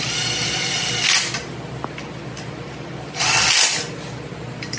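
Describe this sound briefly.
Short hissing or scraping bursts and a few sharp clicks over a faint steady hum.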